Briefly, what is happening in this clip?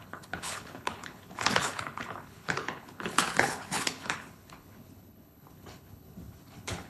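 Plastic vacuum-pack bags crinkling and tearing as they are cut open with scissors and peeled off raw slabs of pork ribs.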